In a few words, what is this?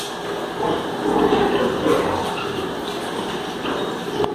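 pig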